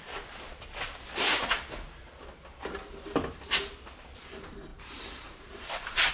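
Scattered knocks and clanks of a metal outboard-motor lift bracket being handled and fitted against a boat's transom, three of them sharper than the rest.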